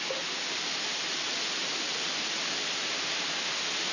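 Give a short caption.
Steady rushing of a waterfall pouring into a rock pool.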